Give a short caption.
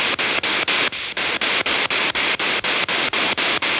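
P-SB7 spirit box sweeping through radio stations: a steady hiss of static, chopped by fast, regular clicks as it jumps from station to station.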